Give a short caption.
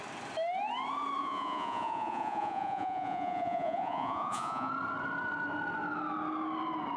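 Fire apparatus siren wailing over a diesel engine.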